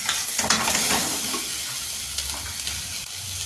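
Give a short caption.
Pork rib pieces sizzling steadily as they brown in a little oil in a stainless steel pot.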